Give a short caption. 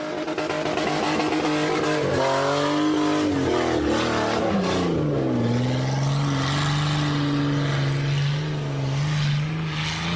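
Off-road rock buggy's engine revving hard under load on a steep hill climb, wheels spinning.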